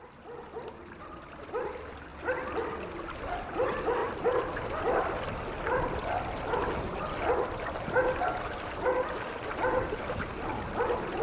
Walhain, Belgique - A dog and a river
Sound of the Nil river and a dog barking.